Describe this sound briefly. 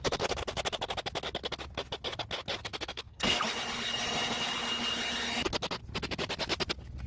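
Lawn-care power tools in quick succession: a fast rattling clatter.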